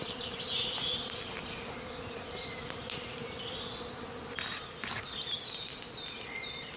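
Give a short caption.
Wood campfire crackling with scattered sharp pops, while songbirds sing short, repeated warbling phrases and a steady faint hum runs underneath.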